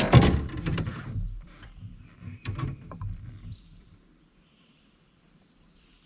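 A brief clatter with a short vocal sound at the start, then a few sharp knocks in a small fishing boat about two and a half seconds in, fading to quiet lake ambience.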